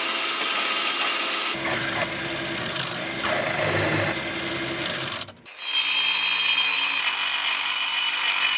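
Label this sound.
milling machine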